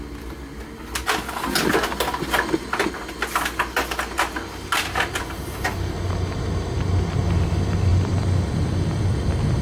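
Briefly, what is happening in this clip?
Small clicks, taps and rattles of a plastic device and its power cord being handled.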